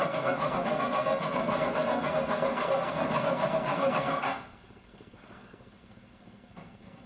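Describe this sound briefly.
Protruding steel screw ends on a rifle trigger guard, clamped in a bench vise, being cut and filed down flush.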